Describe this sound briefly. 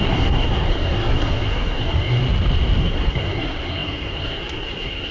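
Wind buffeting the camera microphone on a moving bicycle.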